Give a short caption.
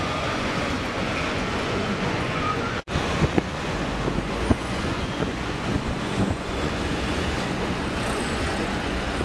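City road traffic heard from inside a moving car.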